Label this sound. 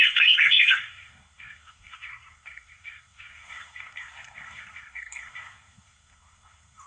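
songbird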